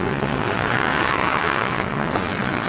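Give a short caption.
Freight train of loaded flatcars rolling slowly past, its wheels running on the rails with a steady rumble and light rattle.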